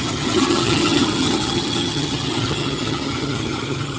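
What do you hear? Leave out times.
Homemade electric go-kart with an alternator motor pulling away.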